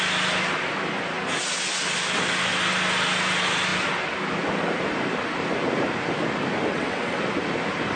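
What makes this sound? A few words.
foam cannon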